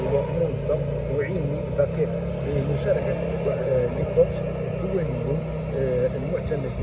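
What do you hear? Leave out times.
A man speaking continuously, over a steady low rumble.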